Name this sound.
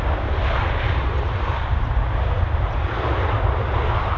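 jet engine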